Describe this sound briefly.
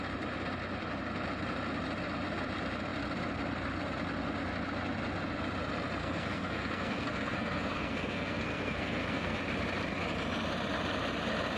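Old Al-Ghazi tractor's diesel engine running steadily under load while it drives a front-mounted wheat reaper through the crop.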